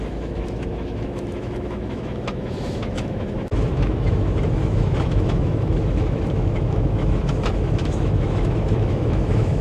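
Motorhome engine and road noise while driving, a steady low rumble that turns suddenly louder and deeper about three and a half seconds in.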